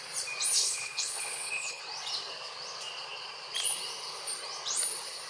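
Infant long-tailed macaque crying: a series of shrill, high-pitched squeals, some short and arching and two longer, level ones in the second half.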